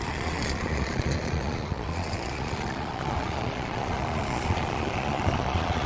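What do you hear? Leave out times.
A motor's drone over outdoor background noise.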